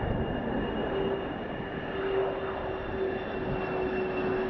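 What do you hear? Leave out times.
F-4EJ Kai Phantom II's twin J79 turbojets whining on final approach, heard through heavy wind buffeting on the microphone.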